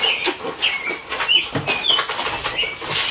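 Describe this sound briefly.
Birds chirping in many short, quick calls, with soft rustles and light taps from a goat being wiped down on a wooden milking stand.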